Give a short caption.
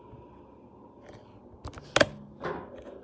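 Electric space heater's fan: a few sharp clicks.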